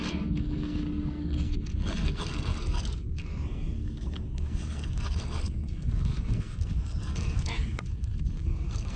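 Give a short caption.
Baitcasting reel cranked steadily to bring in a hooked catfish: a scraping whir of the gears and line winding on, with many small clicks, over a steady low rumble.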